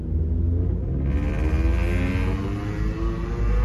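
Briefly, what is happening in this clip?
Modified cars with loud aftermarket exhausts revving and accelerating hard one after another, heard from inside a following car. The engine pitch climbs and drops repeatedly.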